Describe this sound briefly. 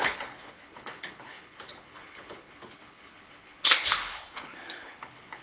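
Pneumatic nail gun firing nails into a wooden panel.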